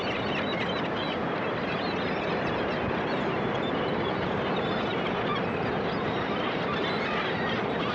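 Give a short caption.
Steady wash of Pacific surf on a beach.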